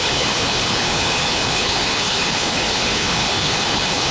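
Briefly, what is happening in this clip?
Loud, steady roar of a football stadium crowd, with a few faint held tones running through it.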